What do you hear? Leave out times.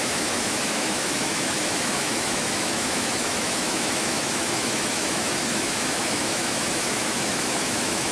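Water spilling over a wide river weir.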